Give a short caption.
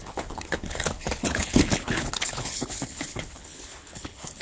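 Donkey and sheep hooves stepping and shuffling on straw-strewn ground: irregular soft thuds with rustling of straw.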